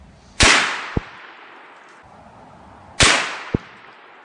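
Two rifle shots from a bolt-action Ruger American in .350 Legend, about two and a half seconds apart. Each loud report is followed about half a second later by a short, sharp knock.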